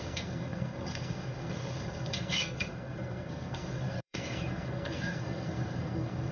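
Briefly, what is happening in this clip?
Egg paratha frying on an iron tawa while a steel spatula knocks and scrapes against the pan in four short clatters as the paratha is turned, over a steady low hum.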